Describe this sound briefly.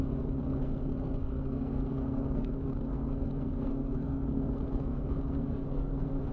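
Ultralight trike's engine and pusher propeller running at a steady cruise power in flight, heard from on board: a loud, unchanging drone with a steady low hum.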